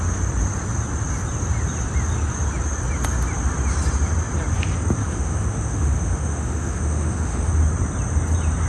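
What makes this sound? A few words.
insects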